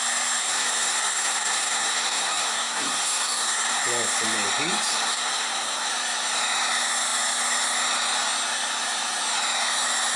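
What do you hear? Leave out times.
Heat gun running with a steady blowing hum, heating the edge of an iPad Air 2 to loosen its fused glass-and-LCD screen from the back panel.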